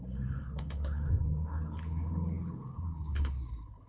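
Computer mouse clicks: a pair of sharp clicks about a second in, a single one about two seconds in, and another pair near the end, over a low steady hum.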